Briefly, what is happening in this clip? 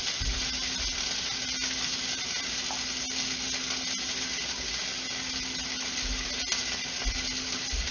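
Marinated Brussels sprout halves searing in a hot skillet: a steady frying sizzle.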